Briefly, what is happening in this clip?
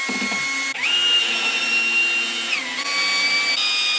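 Cordless drill running as its bit drives down into foam board. The motor's steady whine steps up and down in pitch several times.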